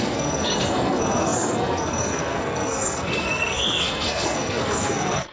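Small birds chirping over a loud, steady rushing noise, which cuts off suddenly near the end.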